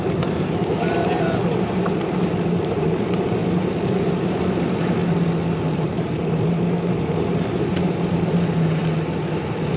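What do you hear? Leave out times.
Steady loud rushing and rumbling of wind on the microphone while riding a bicycle towing a caravan trailer. It starts abruptly and holds even throughout, with a low hum underneath.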